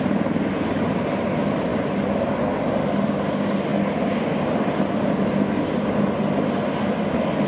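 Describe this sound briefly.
Bell UH-1Y Venom helicopters' twin turboshaft engines running on the ground: a steady high turbine whine over an even engine and rotor roar, holding constant without spooling up or down.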